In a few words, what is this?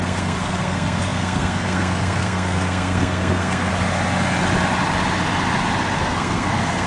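tractor engine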